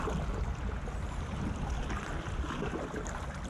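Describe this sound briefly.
Wind rushing on the microphone over small sea waves lapping against a rocky shore, a steady unbroken noise.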